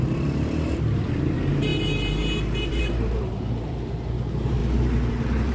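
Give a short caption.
Close-range road traffic: a steady low engine rumble from heavy vehicles passing just alongside.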